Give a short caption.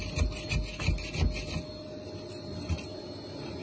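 Hand block saw cutting through a concrete block, rasping in quick, even back-and-forth strokes.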